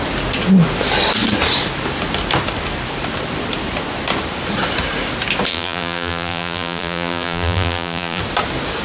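Scattered light clicks and taps of a small screwdriver and metal hinge brackets as the screws holding the hinges to a laptop LCD panel's frame are undone, with a soft thump about a second in.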